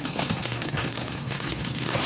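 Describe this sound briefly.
Wood fire crackling in the firebox of a wood-fired tile kiln.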